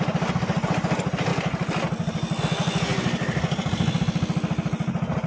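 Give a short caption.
Motorcycle engine running steadily with a fast, even pulse as the bike climbs a dirt slope, with wind noise on the microphone.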